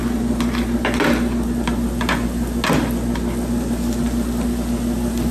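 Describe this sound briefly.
A few sharp metal clicks.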